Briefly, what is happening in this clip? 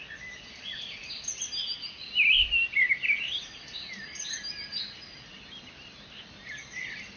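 Birdsong: birds chirping and calling.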